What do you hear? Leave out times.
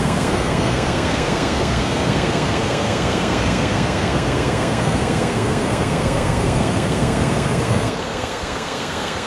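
Rushing white water of a river rapid, a loud, steady rush of water.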